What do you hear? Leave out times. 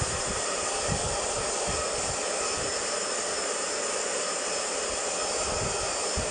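Handheld hair dryer running steadily while drying a puppy's wet fur.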